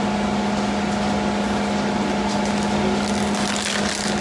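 Plastic zipper freezer bag rustling and crinkling in short bursts as it is handled, in the last second or so, over a steady low hum.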